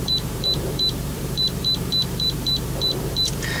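Short high-pitched button beeps from an iCarsoft i906 handheld scan tool as its down-arrow key is pressed over and over to scroll a menu: about a dozen quick beeps, with a short pause a little over a second in. A steady low hum runs underneath.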